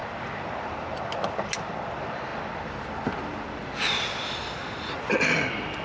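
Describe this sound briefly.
Handling noises of a Brocock Atomic XR PCP air carbine being readied to shoot.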